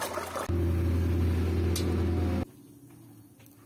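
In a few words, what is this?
water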